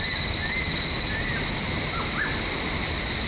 200縣道30K, Manzhou Township - Mountain path
Various bird calls, wind sound, Insect noise, Cicadas cry, traffic sound, Next to the road in the mountains
Zoom H2n MS+XY